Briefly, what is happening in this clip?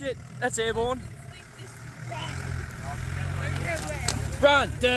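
Land Rover Discovery engine revving hard, its pitch rising and falling over and over as it pushes through deep mud.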